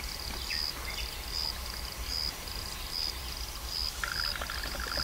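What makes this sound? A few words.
cricket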